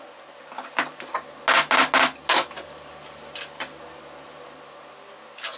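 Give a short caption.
Thin laser-cut wooden parts clicking, tapping and knocking as they are handled, fitted together and set down on a wooden bench, in several clusters of quick sharp knocks.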